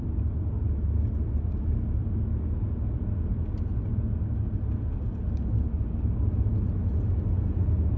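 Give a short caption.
Steady low rumble of a car driving along the road, heard from inside the cabin.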